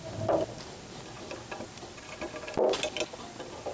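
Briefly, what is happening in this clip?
A few light clicks and taps of small hand work: small plastic cups set down on the work mat and an Allen wrench working the screws out of a resin 3D printer vat's frame.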